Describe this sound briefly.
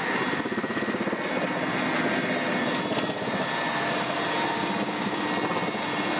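Helicopter in flight heard from inside its cabin: the engine and rotor running steadily in a loud, unbroken drone with several steady tones over it.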